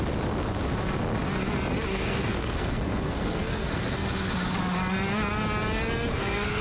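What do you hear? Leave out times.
125cc two-stroke KZ shifter kart engine at racing pace, heard onboard; its pitch climbs and drops again and again as the driver accelerates out of corners and lifts into them, with runs of quick rises as it is taken up through the gears.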